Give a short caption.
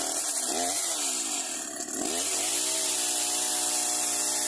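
Husqvarna two-stroke chainsaw at full throttle, ripping a log lengthwise along the grain. Its engine note drops and climbs back several times as the bar works through the wood.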